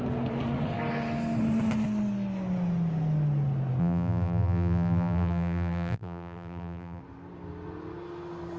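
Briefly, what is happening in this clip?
Sports cars passing at speed on a race circuit. One engine note falls steadily in pitch as a car goes by.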